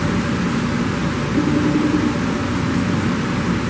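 Steady hiss and hum of room noise, with a faint low tone lasting under a second about one and a half seconds in.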